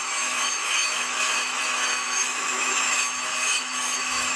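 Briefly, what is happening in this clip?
A circular saw blade on a homemade wooden-table saw runs with a steady whine and cuts a row of cross kerfs into a wooden plank.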